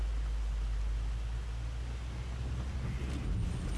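Range Rover Sport engine running with a steady low drone as the SUV creeps off on a loose gravel slope at a set crawl speed. From about three seconds in, irregular crunches and knocks of the tyres on stones join it.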